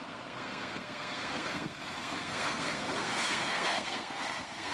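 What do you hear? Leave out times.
Boeing 737-800's CFM56 jet engines roaring as the airliner rolls out along the runway just after touchdown.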